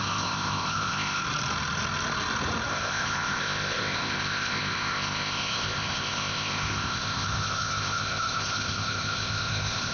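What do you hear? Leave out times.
Small electric gear motors of cable-powered model tractors whining steadily as they crawl through sand, one towing the other on a rope.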